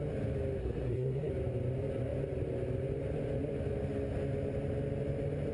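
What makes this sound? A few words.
snowmobile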